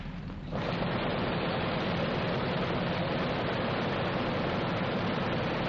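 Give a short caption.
Long, sustained bursts of rapid machine-gun fire from British Churchill tanks' 7.92 mm Besa machine guns, with a few brief pauses. It is an old archival field recording with a dull top end.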